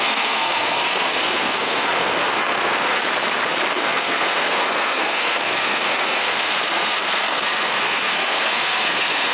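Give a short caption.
A 1980 Ford Fiesta SuperSport driven at speed on a race track: engine and tyre noise under a steady rush of wind over an outside-mounted camera.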